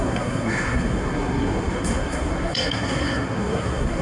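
Low, steady room rumble with no distinct activity sound, broken once about three-quarters of the way in by a short, sharp, high-pitched sound.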